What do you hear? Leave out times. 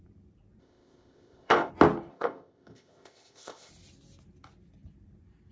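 Small glass dropper bottles set down on a hard bathroom countertop.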